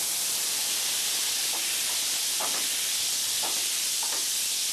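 Lemon juice hitting the hot butter in a frying pan with a turbot fillet, setting off a loud, steady sizzle and hiss of steam.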